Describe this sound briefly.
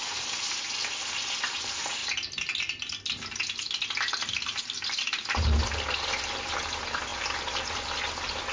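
Okra pods deep-frying in hot oil at about 170 °C: a steady crackling sizzle that starts abruptly as they go into the oil. Later, slices of eggplant frying in the same oil.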